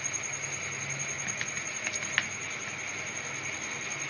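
Steady high-pitched whine over a low hum, with a couple of faint clicks about two seconds in.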